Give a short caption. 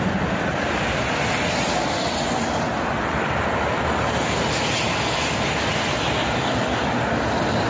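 Steady noise of heavy toll-road traffic passing below: diesel trucks and cars.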